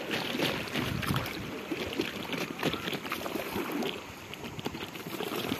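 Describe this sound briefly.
Bamboo coracle being paddled on a river: irregular splashes and sloshing of the wooden paddle and of water against the woven hull, over the steady rush of the current.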